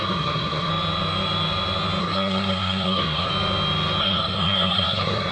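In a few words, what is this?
drone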